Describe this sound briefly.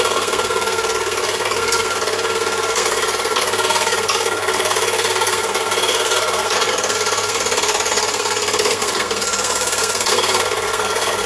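Super 8 film projector running steadily, with an occasional sharp click.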